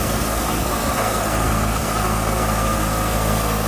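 Murray riding lawn tractor's engine running steadily as the tractor drives along the road, with a steady whine over the engine.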